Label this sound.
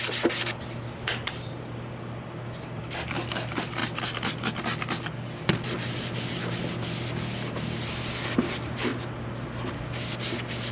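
sandpaper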